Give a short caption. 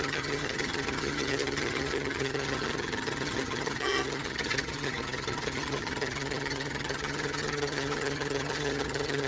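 Motor Rail Simplex narrow-gauge locomotive running, heard from inside its cab.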